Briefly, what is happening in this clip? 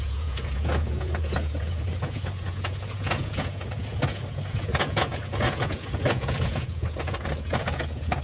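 A small vehicle's engine running with a steady low drone as it drives slowly over a bumpy dirt track, with frequent knocks and rattles from the body jolting over the ruts.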